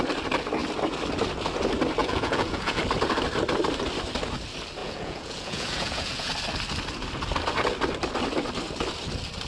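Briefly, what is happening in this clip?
Mountain bike riding fast down a muddy, rough forest trail: wind buffeting the action camera's microphone over the tyres on wet dirt and the rattle of the bike over bumps, rising and falling in loudness.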